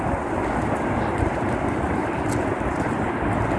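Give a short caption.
Steady hum of distant road traffic from a busy city avenue, with a few faint knocks.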